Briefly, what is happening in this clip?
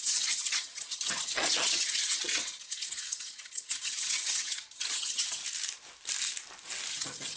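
Trading-card pack wrappers crinkling and crackling continuously as they are handled and opened, with many quick irregular crackles.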